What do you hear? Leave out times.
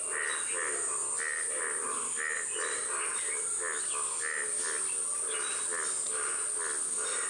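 Forest bird chorus: several birds calling and singing at once.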